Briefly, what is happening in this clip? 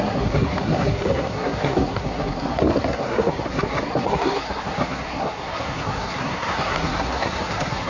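Moving passenger train heard from inside the coach.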